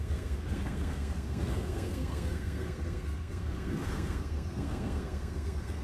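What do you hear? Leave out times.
CN freight train rolling past.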